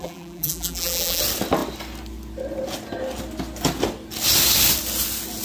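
Raw meat cubes being picked up from a plate and pushed onto a bamboo skewer by hand: wet squishing and rustling handling noise with a few light clicks, the loudest rustle about four seconds in.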